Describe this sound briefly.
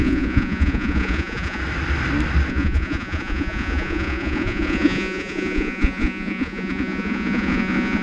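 KTM 450 XC four-stroke single-cylinder dirt bike engine revving hard at racing speed, its pitch climbing and dropping again and again through the gears. Heavy wind rushes over the helmet-mounted camera throughout.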